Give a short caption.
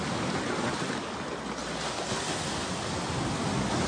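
Ocean surf: waves breaking and washing in.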